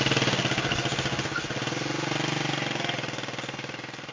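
The small engine of a homemade helicopter-shaped vehicle runs steadily with a rapid putter as the vehicle drives along. The note lifts slightly partway through, then fades away near the end.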